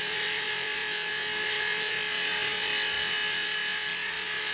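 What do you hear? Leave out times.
Phalanx close-in weapon system gun mount powered up: its drive motors give a steady high-pitched whine over a hiss, getting slightly quieter as it runs.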